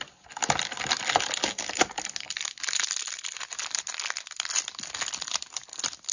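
A cardboard calendar door torn open, then a foil toy blind bag crinkled and torn: a dense run of crackles and rustles.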